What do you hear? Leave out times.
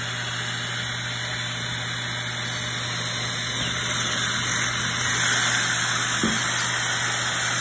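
Shop dust extractor running, its suction hissing steadily through the extraction hose and drilling jig over a low steady hum.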